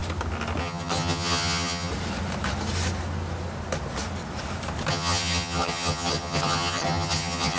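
Plastic dash trim bezel around the ignition of a 1999 Toyota 4Runner being wiggled and pried free: a scattering of sharp clicks and snaps from the trim and its clips, coming more often in the second half.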